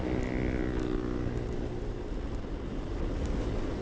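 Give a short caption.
Yamaha Xmax scooter engine running on the move.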